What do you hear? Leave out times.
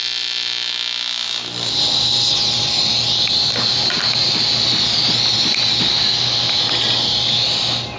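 Electric welding arc on aluminum brackets giving a steady, even buzzing hum.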